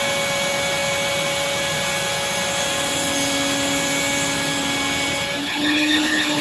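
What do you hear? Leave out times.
Shop vac running steadily, its soft-bristle brush nozzle drawn over the fins of a microchannel condenser coil to pull out dust.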